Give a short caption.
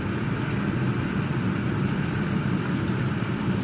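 Shrimp, garlic and chilli sizzling in oil in a frying pan, with a steady low hum underneath.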